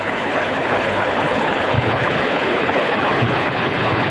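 Hot-spring water rushing steadily over rocks in a small cascade, very close to the microphone.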